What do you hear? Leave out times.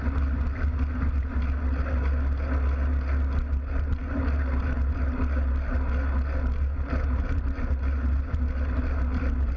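Mountain bike riding at speed, heard through a wheel-mounted action camera's housing: a steady low rumble of the knobby tyres rolling on the road, with the frame's vibration and wind on the case.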